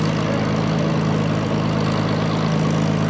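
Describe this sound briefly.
Supermarine Spitfire's Rolls-Royce Merlin V12 engine idling steadily on the ground, propeller turning.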